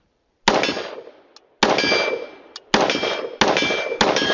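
Five unsuppressed semi-automatic shots from an AR-15 carbine with a 14.5-inch barrel and mid-length gas system. The shots come about a second apart at first and quicken toward the end, each followed by a ringing decay. The rifle's adjustable gas block is fully open, and it cycles as a correctly gassed rifle.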